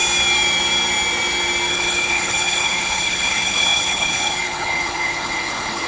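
Kent hot water carpet extractor's vacuum motor running with a steady high whine as the machine scrubs and sucks water up from a wet carpet. About four and a half seconds in, the whine drops slightly in pitch and thins out.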